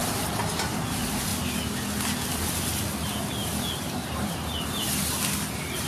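Birds chirping in short repeated calls over the rustle of lemongrass leaves being handled as stalks are picked.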